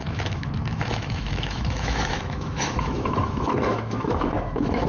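Sealed plastic bags of small toy parts rustling and crinkling in the hands, with irregular clicks and knocks, louder in the last couple of seconds as the cardboard box is handled.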